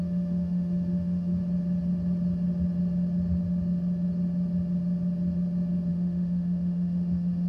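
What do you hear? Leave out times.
Embraer ERJ-140's rear-mounted Rolls-Royce AE 3007 turbofans running at taxi power, heard from inside the cabin: a loud, steady hum over a low rumble.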